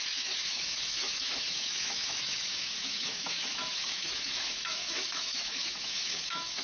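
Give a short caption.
Onion and garlic frying in hot oil in a stainless steel wok, with a metal spatula scraping and clicking against the pan as they are stirred.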